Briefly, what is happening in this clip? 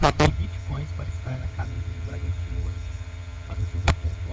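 Steady electrical mains hum with a stack of its overtones, running under the studio audio.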